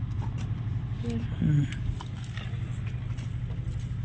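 A steady low hum runs under the garden work, with a few faint clicks. A brief murmured voice sound comes about one and a half seconds in.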